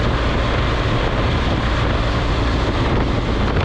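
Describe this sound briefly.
BMW R1200GS boxer-twin engine running steadily at highway cruising speed, a constant low drone under heavy wind noise buffeting the microphone.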